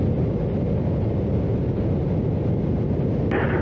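Steady drone of a single-engine light aircraft's engine and propeller heard from inside the cockpit in cruise flight, muffled and low. A radio call cuts in near the end.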